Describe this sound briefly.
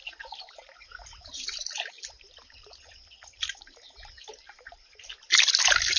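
Water trickling and dripping with scattered small splashes.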